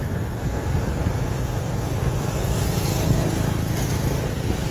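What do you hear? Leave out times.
Road traffic on a busy street, vehicles passing by with a steady low rumble.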